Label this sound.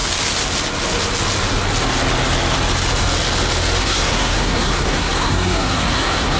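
vehicle engine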